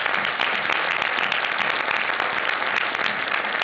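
Audience applauding in a cinema hall: dense, steady clapping from many hands.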